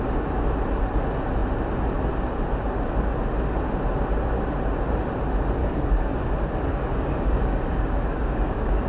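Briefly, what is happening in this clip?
Steady road noise inside a car cruising on a sealed country road: a constant drone and tyre rumble at an even speed, with no change in pitch.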